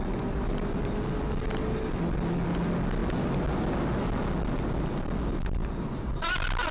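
Car engine and road noise heard loud from inside the cabin at speed, with a short burst of hiss about six seconds in.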